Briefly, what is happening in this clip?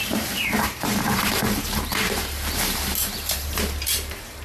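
Black plastic mailer bag crinkling and rustling as it is cut with scissors and torn and crumpled off a boxed toy by hand, an irregular run of crackles and crunches.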